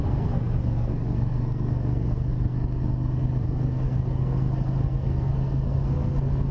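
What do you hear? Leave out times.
Motorcycle trike engine running steadily at cruising speed, heard from the rider's seat with wind and road noise on the microphone.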